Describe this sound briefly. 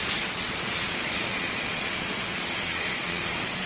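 Insects trilling steadily in one high, unbroken tone.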